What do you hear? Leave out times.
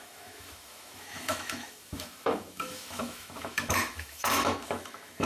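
Metal tools clinking and knocking as a torque wrench with an extension turns a drain removal tool in a bathtub drain.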